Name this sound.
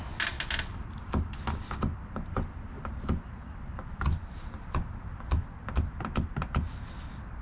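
car door handle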